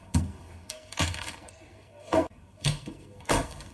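About five sharp knocks and thuds as food packets and a cardboard pizza box are put down and handled on a stone kitchen worktop, the loudest about three and a half seconds in.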